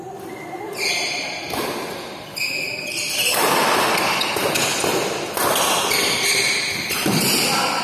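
Badminton rally on an indoor court: rackets striking the shuttlecock, with shoes squeaking and feet thudding on the court floor as the players lunge. The sounds carry the echo of a large hall.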